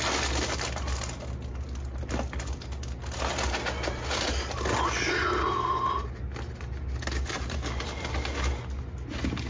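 Paper coffee filter and its cardboard box rustling and crinkling as a filter is pulled out and set into a silicone pour-over dripper, with a sharp tap just after the start and a brief falling squeak past the middle, over a steady low hum.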